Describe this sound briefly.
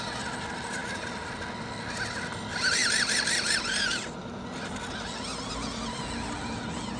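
Electric motors and gearboxes of small scale RC crawler trucks whining steadily as they climb a rocky mud slope.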